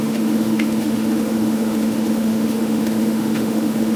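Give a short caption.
A cat chewing a noodle: faint, short clicks come at irregular intervals, over a steady low hum.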